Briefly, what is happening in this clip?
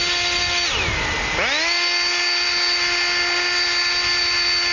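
Handheld leaf blower running at full speed with a steady whine, blowing sawdust off a lawn.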